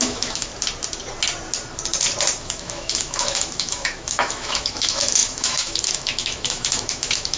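Panch phoron (five-seed spice mix) frying in hot oil in a frying pan: a dense, irregular crackle of small pops and clicks as the seeds sizzle.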